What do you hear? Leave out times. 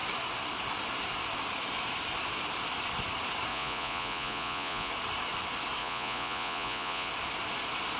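Steady, even outdoor background hiss with a few faint, brief high chirps.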